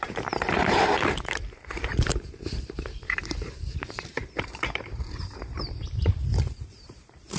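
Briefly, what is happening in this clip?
Outdoor ambience while walking with a body-worn camera: gusty rumble on the microphone, rustling and footsteps, and faint bird chirps.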